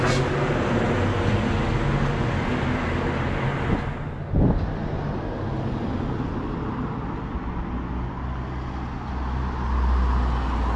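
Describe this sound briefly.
Road traffic passing along a city street.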